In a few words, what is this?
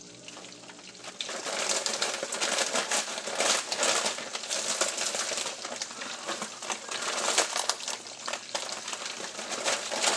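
sizzling vegetables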